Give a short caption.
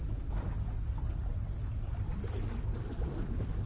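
Steady wind rumbling on the microphone over the wash of waves against a tetrapod breakwater, with a few faint ticks.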